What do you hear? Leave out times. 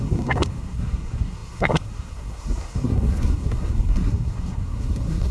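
Wind rumbling on the microphone.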